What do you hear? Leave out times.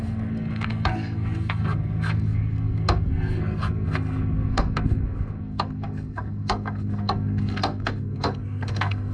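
Socket ratchet clicking in quick runs of strokes on the door hinge bolts, over a steady low hum.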